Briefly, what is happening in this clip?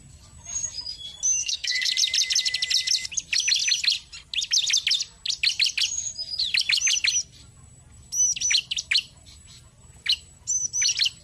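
Bar-winged prinia (ciblek) singing in repeated bouts of rapid, high chirping trills with short gaps between. Three longer runs of fast notes each open on a held lower note.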